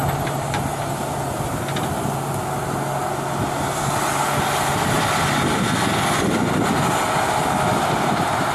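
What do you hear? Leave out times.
Case IH Quadtrac 620 tracked tractor's diesel engine running steadily under load while pulling a Horsch Tiger disc cultivator through stubble, with the rushing noise of the working gear underneath.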